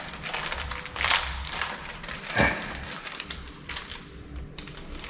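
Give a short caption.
Small plastic packet crinkling and rustling as it is worked and pulled at by hand to open it: irregular crackles and small clicks.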